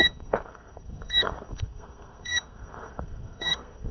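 ZLRC SG906 Pro drone's remote controller beeping four times, a short high beep about once a second, while the drone flies its automatic return to home.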